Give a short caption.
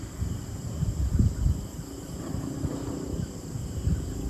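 Evening chorus of crickets and other insects, a steady high trilling.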